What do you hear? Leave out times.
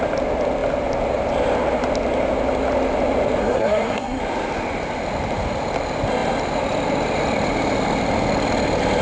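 VR Class Dv12 diesel-hydraulic locomotive approaching and passing with a short freight train.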